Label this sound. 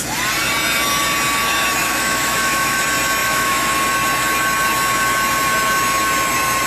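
heat gun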